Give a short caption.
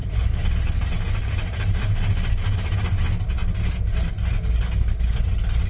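Dodge pickup's engine idling steadily, heard from inside the cab as the truck creeps forward at low speed.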